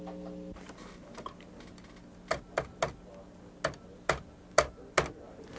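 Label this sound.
telephone keypad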